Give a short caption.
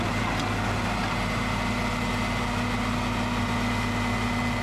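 Diesel engine of a Case Poclain 8888 wheeled excavator running steadily as the machine works.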